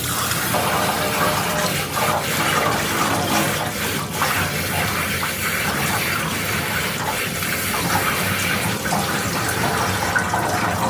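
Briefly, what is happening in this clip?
Steady water spraying from a pre-rinse sink sprayer onto cut raw chicken pieces in a metal colander, with hands turning the wet chicken under the spray.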